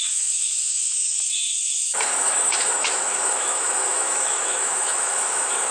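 Insects chirring steadily at a high pitch. About one and a half seconds in, a wider outdoor background hiss joins them, and a couple of sharp clicks sound shortly after.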